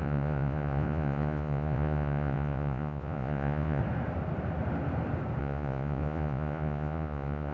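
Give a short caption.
Steady low engine drone and road noise inside a moving truck's cab as it climbs a mountain road.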